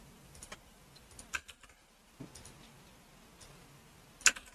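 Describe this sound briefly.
A few faint, separate clicks of computer mouse and keyboard use over near silence.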